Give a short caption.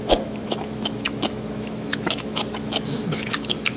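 Close-miked eating sounds: chewing with many irregular small mouth clicks and taps, over a steady low hum.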